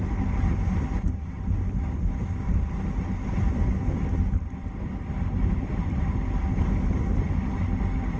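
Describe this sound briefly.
Steady wind rumble on the microphone of a camera riding along on a road bicycle, mostly low-pitched and continuous.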